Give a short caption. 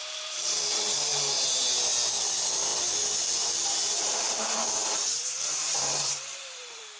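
Handheld angle grinder grinding thin-walled square steel tube. Two long passes of loud grinding are heard, with the motor spinning freely in between.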